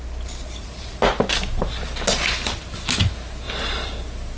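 Sharp clicks and taps of small plastic Mini 4WD parts being handled and set down on a cutting mat, about seven in quick succession from about a second in, then a short rustle, over a steady low hum.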